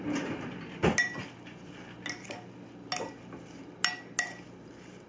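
Metal spoon clinking against a glass mixing bowl while sliced strawberries are tossed with sugar: about five separate, sharp clinks, each with a short ring.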